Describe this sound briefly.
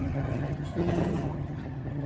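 On board a ScotRail Class 334 electric multiple unit while it runs: the rumble of wheels on track under a traction whine of several steady tones that slowly sink in pitch.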